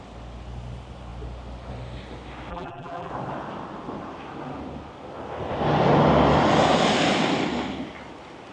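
Street traffic: a low engine hum, then a vehicle passes close by from about five and a half seconds in, swelling and fading over about two seconds. The pass is the loudest part.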